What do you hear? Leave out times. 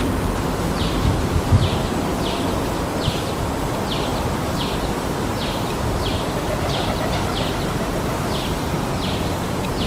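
Outdoor wildlife ambience.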